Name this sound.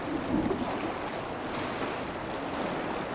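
river water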